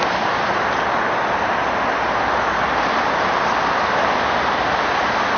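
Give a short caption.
Steady, even hum of distant road traffic, with no single vehicle standing out.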